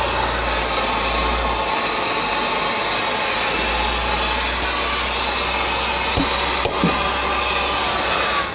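Steady hissing workshop noise, with a few light metal clicks about six and a half seconds in as a liquid-nitrogen-chilled steel bushing is set by hand into the balance shaft bore of a cast-iron engine block. The hiss drops away near the end.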